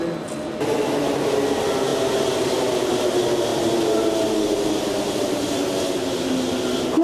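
Paris Métro train running, heard from inside the carriage: a steady rumble carrying a motor whine that slowly falls in pitch, starting about half a second in.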